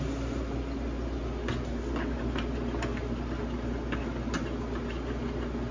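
A metal fork working seasoned beef roasts in a disposable aluminium foil pan, giving a few light clicks now and then over a steady low hum.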